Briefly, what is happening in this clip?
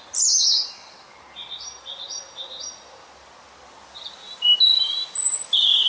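A bird calling.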